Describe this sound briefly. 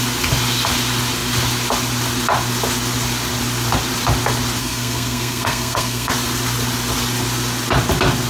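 Wooden spoon stirring food sizzling in a stainless steel frying pan on a gas burner, with scattered clicks and knocks of the spoon against the pan.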